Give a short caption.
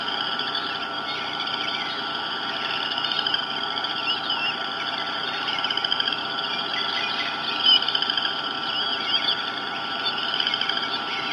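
Outdoor chorus of many small high chirps from wild birds, going on steadily.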